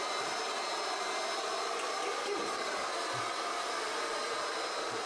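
Handheld hair dryer running steadily: an even rush of blown air with a thin high whine from the motor.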